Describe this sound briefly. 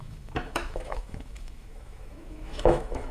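Paintbrushes clinking and knocking against a water jar and other painting gear, a few light clinks ringing briefly.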